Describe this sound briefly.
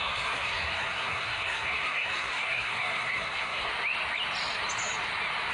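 Small birds chirping in short, quick notes scattered throughout, over a steady outdoor background noise.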